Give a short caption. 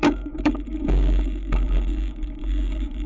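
Mountain bike riding over a gravel and dirt track, heard through a handlebar-mounted camera: constant wind and vibration rumble with tyre noise, and sharp knocks and rattles from bumps.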